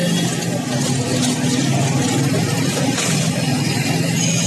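Plastic courier bag being handled and picked open by hand, with a sharp crackle of plastic about three seconds in. Under it runs a steady low engine hum from a running vehicle.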